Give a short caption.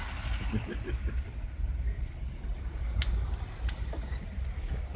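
A car driving slowly, heard from inside: a steady low rumble of engine and road noise.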